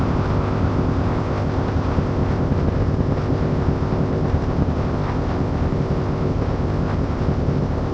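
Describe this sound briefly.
Steady road and wind noise of a car driving along an interstate highway, a constant rush without changes or distinct events.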